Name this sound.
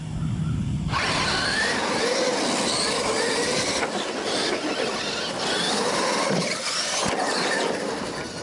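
R/C car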